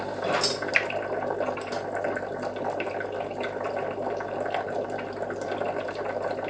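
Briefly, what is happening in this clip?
Steady trickling and dripping water, typical of an aquarium's water movement, over a low steady hum, with scattered light clicks.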